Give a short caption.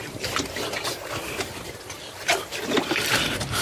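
Scattered light knocks and clicks over faint sloshing of harbour water against a moored boat's hull.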